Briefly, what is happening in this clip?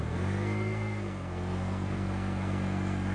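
Motorbike engine pulling away under wind and road noise.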